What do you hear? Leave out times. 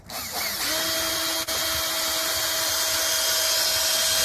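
Cordless drill spinning a Gekko (月光) twist drill bit through stainless steel 304 plate.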